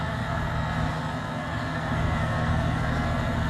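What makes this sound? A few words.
fire truck engine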